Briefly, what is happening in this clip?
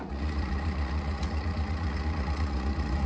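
Diesel engines of an excavator and a dump truck running steadily while the excavator loads ash logs into the truck's metal dump body.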